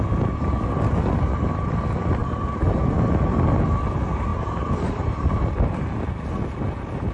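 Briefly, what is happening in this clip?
Talaria electric dirt bike riding along a gravel path.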